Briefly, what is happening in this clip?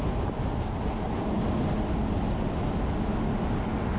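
Steady rumble of a car driving, engine and tyre noise with a low hum, and a few brief louder swells of passing noise.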